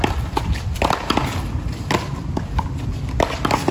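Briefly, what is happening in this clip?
Indistinct voices, with irregular sharp knocks and taps scattered throughout, over a low steady rumble.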